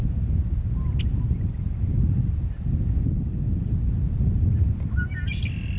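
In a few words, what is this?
songbird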